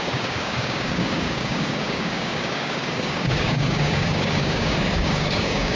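Steady rain falling on trees, leaves and a wet paved yard: an even hiss. About halfway through, a low rumble sets in beneath it.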